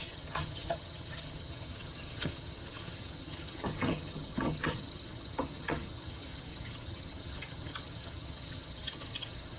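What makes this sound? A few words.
insects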